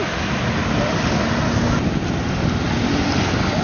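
Wind rushing over the microphone and lake water splashing as the camera moves over the waves, with a watercraft engine droning faintly underneath.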